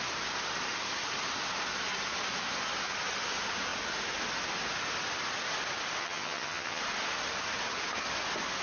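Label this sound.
ambient noise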